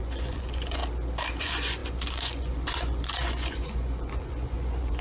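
Scissors cutting paper: a series of quiet short snips at uneven intervals as a paper cutout is trimmed down along its side.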